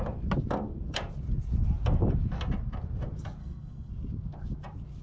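Irregular metal clicks and knocks of a wrench working the fuel drain valve fitting under a light aircraft's wing, as the new valve is snugged up. They come thickest in the first few seconds and thin out toward the end, over a low steady rumble.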